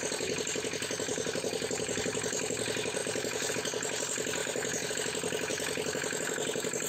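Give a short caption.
An engine running steadily, with a fast, even chugging.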